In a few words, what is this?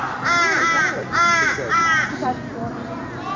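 crow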